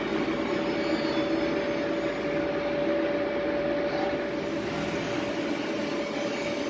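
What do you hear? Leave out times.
Yenar YF 60210 roll fluting machine running with a steady whine over an even mechanical noise.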